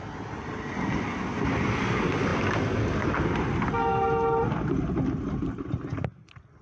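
Maruti Suzuki WagonR driving slowly down a narrow lane and passing close by, its engine and tyre noise growing louder. About three and a half seconds in, a horn honks once for just under a second, the loudest sound here. The vehicle sound stops suddenly near the end.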